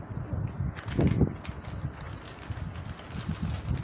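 Plastic and foil snack packets crinkling and rustling as they are handled and torn open, an irregular crackle of many small sounds, busier from about a second in.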